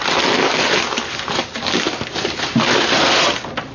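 Padded mailing envelope crinkling as it is pulled open and the contents drawn out: two loud spells of crinkling, one at the start and one about two and a half seconds in, then quieter handling near the end.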